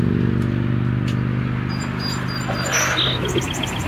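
Birds chirping outdoors: short high chirps from about halfway in, then a quick run of chips near the end. A steady low hum runs underneath and fades near the end.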